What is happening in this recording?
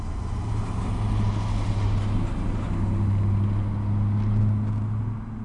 Sound effects > Vehicles
VEHBy-Tascam DR05 Recorder, CU Truck, Delivery, Pass By Nicholas Judy TDC
A delivery truck passing by.
truck, delivery, Tascam-DR05, pass-by, Tascam-DR-05, Tascam-brand